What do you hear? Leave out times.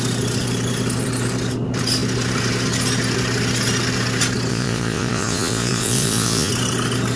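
Small DC motors of a homemade robot vacuum car running steadily.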